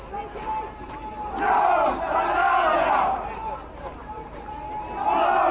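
A group of voices shouting together in two loud bursts, about one and a half seconds in and again near the end, over the murmur of a street crowd.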